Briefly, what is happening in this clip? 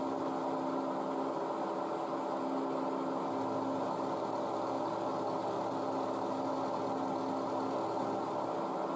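Milling machine running steadily with a constant whine, its spinning end mill cutting an angled edge on a small metal end cap held in a chuck on a dividing head.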